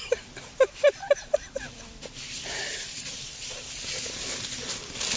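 A dog gives a quick series of short, high yelps, about eight in the first two seconds, followed by a steady rushing hiss.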